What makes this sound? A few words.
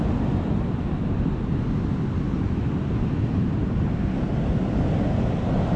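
ocean waves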